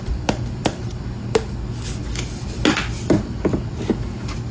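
Spice shaker of cayenne pepper being shaken, giving a string of short sharp clicks: a few close together at first, then sparser, with the loudest pair about three seconds in.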